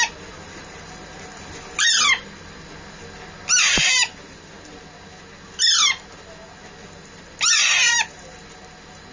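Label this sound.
parakeet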